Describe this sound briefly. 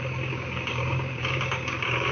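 JCB 3DX backhoe loader's diesel engine running steadily as the backhoe arm digs, with scattered sharp knocks and clatter from the bucket working through rocks and stony earth.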